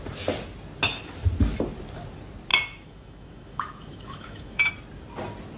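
Scattered soft knocks, one with a dull low thud, and three short ringing clinks of glass or china, about two seconds apart.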